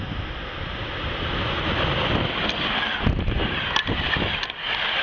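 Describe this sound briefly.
Electric locomotive-hauled passenger train running through a station.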